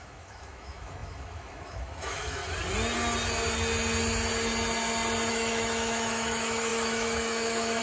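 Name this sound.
electric motor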